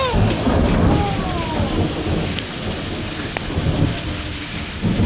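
Steady rain hiss with irregular low rumbling thumps. A child's short high voice rises and falls right at the start.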